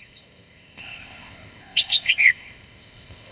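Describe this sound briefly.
Red-whiskered bulbul singing.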